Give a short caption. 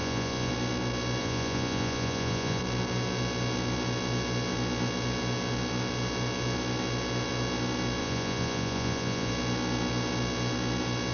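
Steady electrical mains hum and buzz with many overtones over a hiss: the noise of the recording and playback chain with no programme sound.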